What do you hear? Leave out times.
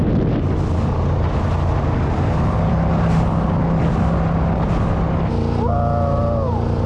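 1977 Spectra jet boat's freshly rebuilt 454 big-block Chevy V8 running hard at speed, with rushing water spray from the jet and wind on the microphone.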